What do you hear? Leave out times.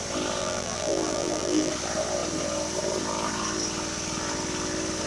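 Gas pressure washer engine running steadily on low throttle, with the steady hiss of water spraying from a DeWalt rotary surface cleaner as it spins over wet wooden deck boards at about 2,000 PSI.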